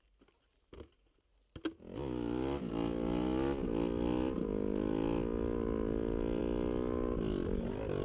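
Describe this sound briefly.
A couple of short knocks over a quiet background.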